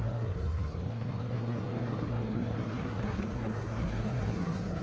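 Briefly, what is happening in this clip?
Motorcycle engine running hard at track speed under heavy wind rush over the camera.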